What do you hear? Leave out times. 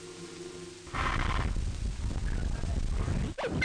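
Ship's funnel-mounted steam whistle blowing over a rushing hiss.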